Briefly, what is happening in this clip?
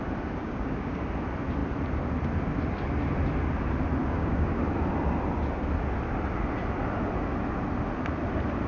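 Steady low jet-engine rumble of a four-engine Boeing 747-400 at takeoff thrust on its takeoff roll.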